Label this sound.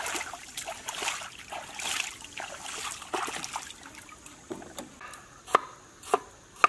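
cleaver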